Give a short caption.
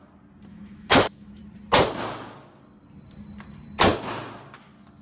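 Handgun fired repeatedly in an indoor shooting range.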